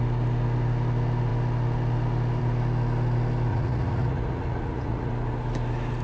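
Microwave oven running with a steady hum.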